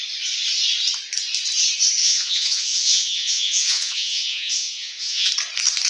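Many small birds chirping busily and continuously, with a few light clicks on top.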